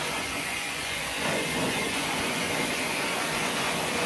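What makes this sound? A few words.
blow dryer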